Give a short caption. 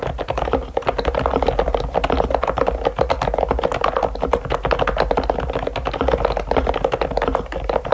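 Fast, continuous typing on an FL-Esports OG-series retro mechanical keyboard with a plastic case: a dense stream of key clacks.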